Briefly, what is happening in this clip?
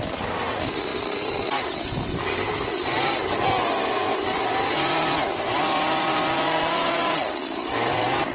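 Stihl two-stroke carving chainsaw running at high revs and cutting into wood, its engine pitch wavering up and down as the throttle and load change, with a few short dips.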